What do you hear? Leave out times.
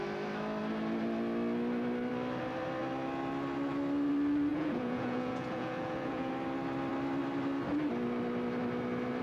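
Rally car engine heard from inside the cockpit, pulling hard up through the gears. The revs climb.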